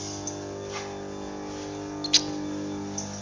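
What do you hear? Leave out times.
Electrical transformer humming steadily: a low mains hum with a stack of even overtones.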